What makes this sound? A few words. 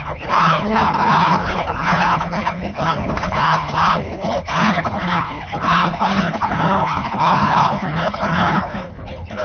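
goose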